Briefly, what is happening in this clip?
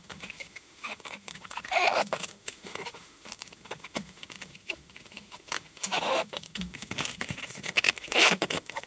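Rustling, scraping and light knocking from hands handling split banana-trunk slabs and a bamboo frame. Irregular small taps run throughout.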